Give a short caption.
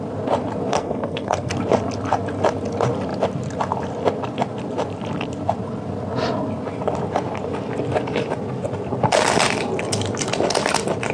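Close-up eating sounds: chewing and wet mouth sounds with scattered small clicks.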